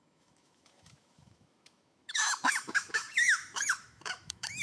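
Macaque giving a rapid string of high, arching squeals and screams that starts suddenly about two seconds in.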